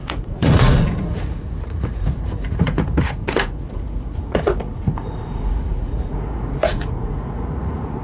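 One-hand bar clamps being released and a chipboard foam press opened: a loud knock about half a second in, then a few sharp plastic clicks spread over the following seconds.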